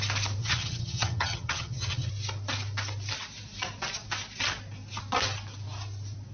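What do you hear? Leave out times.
Tarot cards being shuffled and handled.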